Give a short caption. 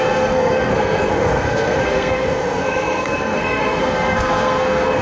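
Boeing 737 jet airliner on final approach, its engines heard from a distance as a steady rushing noise with a held whine over it.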